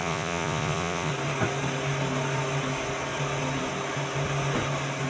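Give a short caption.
Steady hum of a running motor, with a couple of faint knocks.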